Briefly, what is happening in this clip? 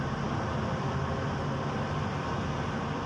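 Heavy machinery engine of a pile-driving rig running steadily with a low, even drone while the hammer is being set on the pile; no hammer blows are heard.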